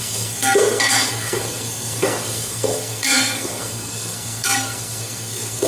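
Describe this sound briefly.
A metal spoon stirring in an aluminium cooking pot, knocking against its sides and rim in about a dozen irregular clanks, the louder ones ringing briefly. A faint steady sizzle of ingredients frying in the pot lies underneath.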